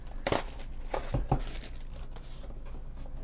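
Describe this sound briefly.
Plastic shrink wrap being torn and crinkled off a trading-card hobby box: a series of crackling rips.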